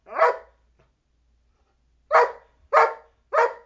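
Old English Sheepdog barking single barks on cue as a counting trick: one bark, a pause of nearly two seconds, then three barks about half a second apart.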